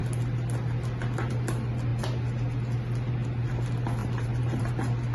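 Thick, sticky jalebi batter squelching and clicking irregularly as a gloved hand kneads and lifts it in a glass bowl, mixing in the food colour, over a steady low hum.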